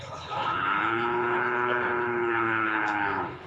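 A yearling calf mooing: one long moo of about three seconds, starting about half a second in, holding one pitch and dropping away at the end.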